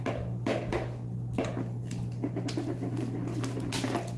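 Hands kneading and squeezing soft, sticky shaving-cream slime in a plastic bowl: scattered wet squelches and sticky clicks over a low steady hum.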